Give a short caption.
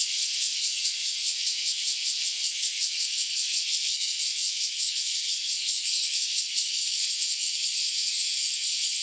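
Cicadas in loud chorus: a continuous, high-pitched buzz with a rapid pulsing.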